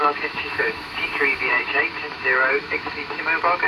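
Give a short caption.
A voice received on the 6 m amateur band, played through the Realistic PRO-2042 scanner's loudspeaker, thin-sounding over steady radio hiss.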